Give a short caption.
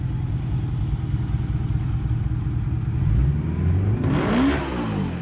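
1984 Honda GL1200 Gold Wing's liquid-cooled flat-four engine idling through an aftermarket exhaust and revved in short throttle blips, about six in all.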